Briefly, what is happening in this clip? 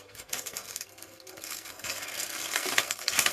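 Small hard pieces clicking and rattling with crinkling of packaging, as toy parts and wrapping are handled.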